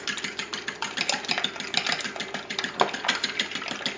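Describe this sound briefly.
Metal fork beating eggs in a small glass bowl, rapidly and steadily clicking against the glass.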